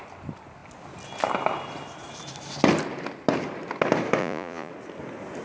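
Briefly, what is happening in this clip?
Several short bursts of rapid gunfire, each a quick string of sharp cracks.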